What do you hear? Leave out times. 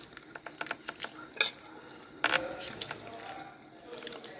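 Light, scattered clicks and taps of dishes during a hand-eaten meal of rice and chicken.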